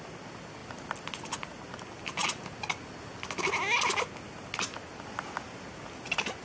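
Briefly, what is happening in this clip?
A domestic cat meowing a few times.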